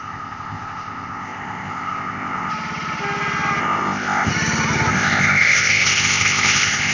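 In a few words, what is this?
vehicle engine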